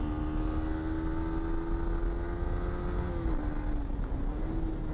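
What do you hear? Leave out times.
Bajaj Pulsar NS200 single-cylinder motorcycle engine pulling away.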